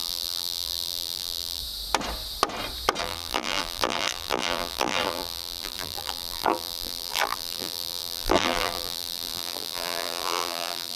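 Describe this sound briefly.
A hand tool striking wood in irregular bursts of sharp blows.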